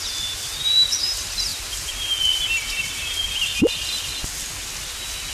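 Background nature ambience from a 3D animal game: birds chirping over a steady hiss, with a single short low pop about three and a half seconds in.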